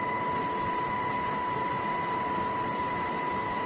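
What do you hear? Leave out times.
Steady, even hiss with a steady high whine and its overtone, unchanging throughout.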